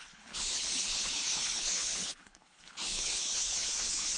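Aerosol can of Sawyer permethrin spray hissing in bursts of about two seconds with short breaks between them, sprayed onto clothing.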